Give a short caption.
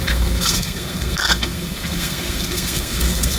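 Tap water running into a stainless steel sink as a pan is rinsed.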